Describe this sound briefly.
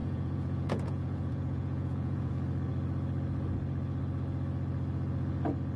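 Steady low drone of the fishing boat's engine running.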